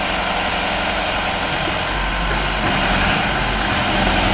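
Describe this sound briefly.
Engine of an aquatic weed-harvester boat running steadily while the machine works through thick grass and weeds.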